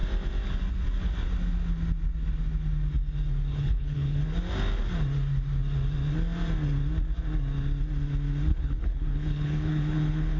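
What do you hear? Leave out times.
Race car engine pulling hard uphill.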